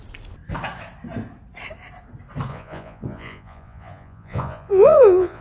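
French bulldog vocalising: a string of short grumbling yips, then near the end one loud whine that rises and falls in pitch over about half a second.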